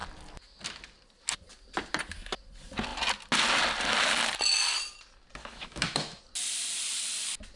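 Quick household handling noises: clicks and knocks, then dry dog kibble scooped from a plastic storage bin with a plastic scoop, a dense rattle of pellets a little past the middle. Near the end a steady hiss lasting about a second, then a knock as a stainless steel dog bowl is handled.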